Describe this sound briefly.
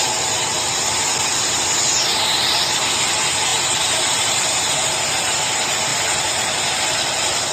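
Muddy floodwater rushing in a fast torrent: a steady rushing noise with no pauses.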